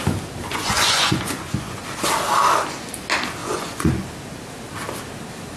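Hand-stitching leather: thread drawn through the stitch holes with two short rustling swishes, and the leather pieces shifting with a few light clicks and knocks, the heaviest about three and a half seconds in.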